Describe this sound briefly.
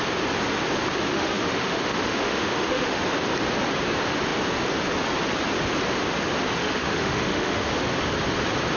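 Mountain torrent rushing over boulders: a steady, loud wash of white water that does not change.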